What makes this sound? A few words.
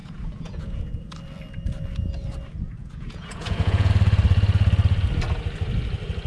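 scooter engine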